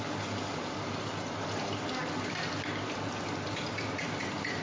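Chicken and vegetables sizzling in a wok, with a spatula clicking and scraping against the pan from about halfway through as the stir-fry is mixed.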